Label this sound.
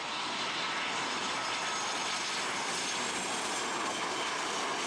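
jet airliner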